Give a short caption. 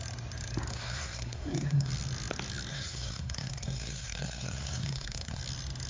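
Ice fishing reel ticking faintly as a lake trout is played on the line: the reel being worked against a fish that keeps pulling.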